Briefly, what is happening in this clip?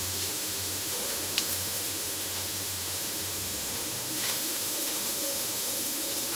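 Garlic and onions sautéing in hot oil in a frying pan: a steady sizzle, under a steady low hum, broken by a few short clicks as ingredients are added.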